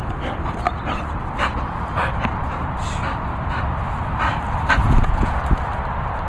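A working cocker spaniel moving about close to the microphone on grass, heard as short irregular clicks and rustles over a steady low rush. A few louder low knocks come about four and a half seconds in.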